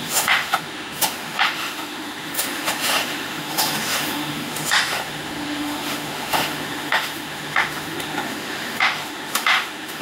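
Kitchen knife dicing tomato on a wooden cutting board: sharp, irregularly spaced taps of the blade striking the board, some in quick pairs.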